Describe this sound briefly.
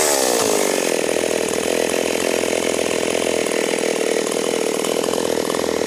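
MS 381 two-stroke chainsaw running at high revs, its pitch dipping and picking up again several times.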